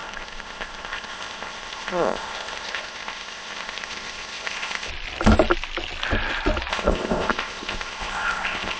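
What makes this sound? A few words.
ambient noise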